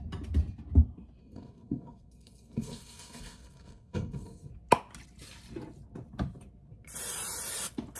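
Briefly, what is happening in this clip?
Aerosol butter-flavoured nonstick cooking spray hissing into a ceramic loaf pan.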